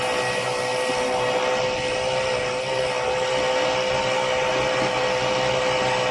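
Vintage Ski-Doo snowmobile's single-cylinder two-stroke engine running steadily under way, with a constant drone and no change in pitch.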